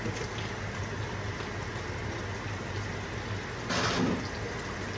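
Minced chicken frying in hot oil in a pan, a steady sizzling hiss over the low hum of a kitchen exhaust fan, with a brief louder burst of noise about four seconds in.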